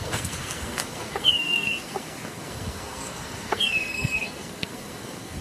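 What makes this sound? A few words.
bird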